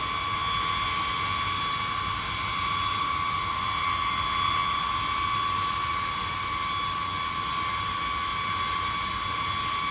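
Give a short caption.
B-52H's Pratt & Whitney TF33 turbofan engines running steadily, a constant whine over a broad jet rush.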